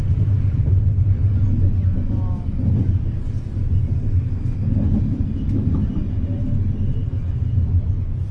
Sestri Levante, Metropolitan City of Genoa, Italie - Arrival in train in Sestri Levante
in an compartment of the italian train
dans le compartiment d'un train italien
binaural sound
son aux binauraux